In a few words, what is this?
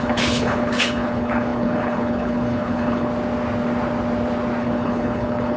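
plastic template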